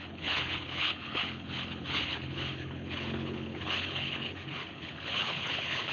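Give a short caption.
Thin plastic bag crinkling and rustling in irregular bursts as hands pack small caught fish into it, over a steady low engine hum.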